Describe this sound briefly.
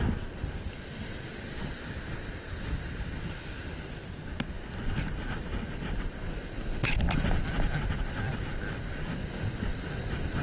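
Wind buffeting the microphone over breaking surf, with a few sharp knocks.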